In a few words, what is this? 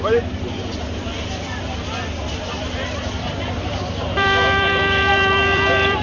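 horn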